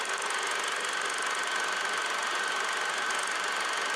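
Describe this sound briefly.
Steady mechanical running noise with a constant high-pitched hum and a few faint ticks.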